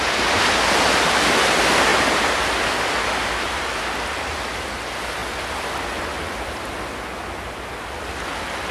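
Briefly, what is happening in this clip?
Sea surf breaking and washing up a sandy beach in four surges.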